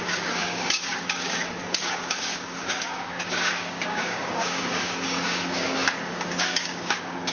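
Long metal spatula scraping and clicking against a large iron kadai, stirring chopped onion and chillies frying in oil, in quick irregular strokes. A steady low hum runs underneath.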